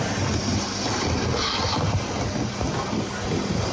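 Steady hiss-like whir of a 00 gauge model Class 73 locomotive running on the layout's track, with a brief brighter hiss about one and a half seconds in.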